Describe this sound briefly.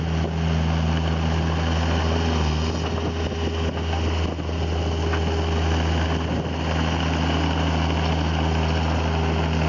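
Takeuchi TB53FR mini excavator's diesel engine running steadily as the machine works its arm and moves on its tracks, with a steady higher hum over the engine note.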